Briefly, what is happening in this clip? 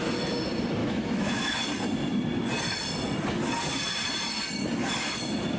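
A train running through the station with a steady rumble.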